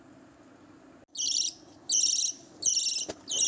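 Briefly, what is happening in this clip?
Budgerigar chick giving repeated short, shrill begging calls while being hand-fed from a syringe.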